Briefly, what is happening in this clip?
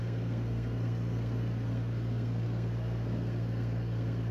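Rice mill machinery running while paddy is milled: a loud, constant machine drone with a deep steady hum.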